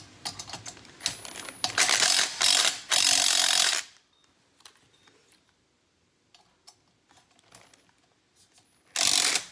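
Hand ratcheting screwdriver ratcheting in bursts while tightening the set screws of a ceiling fan's downrod coupling. A few scattered clicks come first, then three loud runs of fast ratchet clicking from about one and a half to three and a half seconds in. After a quiet stretch, another short run comes near the end.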